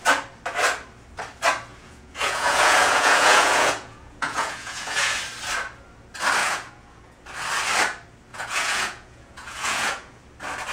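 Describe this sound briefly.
Hand work with building materials: a run of short scrapes, rubs and light knocks as drywall shims and backer-board pieces are fitted.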